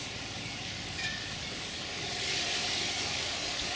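Outdoor ambient noise: a steady hiss that swells about halfway through.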